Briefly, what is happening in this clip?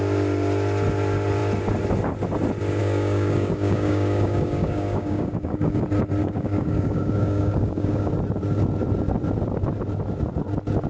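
Motorboat engine running steadily under a rushing noise of wind and water.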